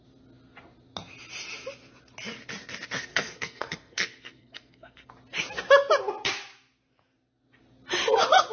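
A person's voice in short bursts of laughter-like sound, with clicks and rustling between them, over a low steady hum.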